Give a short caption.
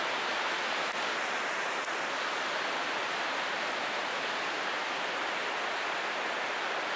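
Ocean surf on a sandy beach: a steady, even wash of breaking waves.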